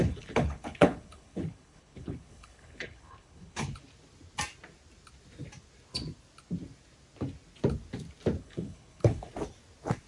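Footsteps on wooden steps and deck boards: a run of irregular knocks and thumps as someone climbs up, walks about and comes back down.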